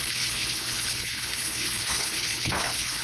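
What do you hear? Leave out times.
Steak frying in melted seasoned butter in a stainless steel skillet: a steady sizzle.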